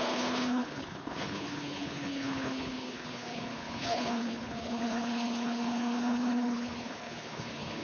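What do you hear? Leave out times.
Porsche 996 GT3 Cup's 3.6-litre flat-six racing engine running hard. Its pitch climbs through the revs and drops back at each gear change, with several brief lifts off the throttle where the sound dips.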